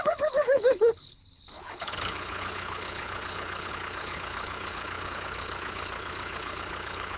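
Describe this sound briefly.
An engine running steadily.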